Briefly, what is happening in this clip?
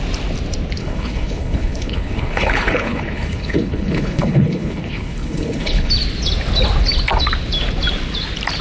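Double-bladed paddle dipping and pulling through calm river water beside a canoe, with splashes and drips.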